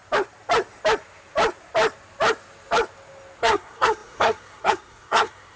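Coon dog barking steadily at a raccoon in a wire cage trap, about fourteen loud, evenly spaced barks two to three a second, stopping about a second before the end.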